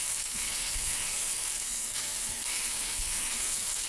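Food sizzling and frying in a hot pan: a steady crackling hiss with a couple of small pops.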